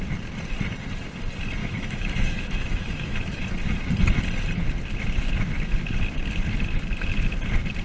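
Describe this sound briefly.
Mountain bike rolling fast down a gravel road.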